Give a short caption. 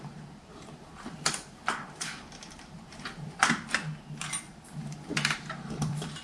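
Irregular light clicks, taps and knocks of metal on metal as an aluminium motorcycle cylinder head is handled and fed up between the frame tubes onto the cylinder studs.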